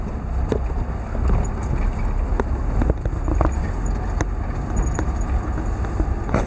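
Inside a car driving on a rough dirt road: a steady low rumble from the engine and tyres, with frequent short knocks and rattles from the cabin and suspension over bumps.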